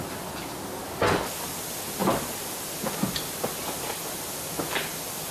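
Footsteps on loose rock and scree: irregular knocking and scuffing steps, roughly a second apart, over a faint steady hiss.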